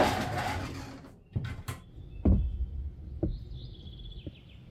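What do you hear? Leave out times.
Footsteps knocking on wooden floorboards and an old wooden door being opened, with a rushing swell as it swings.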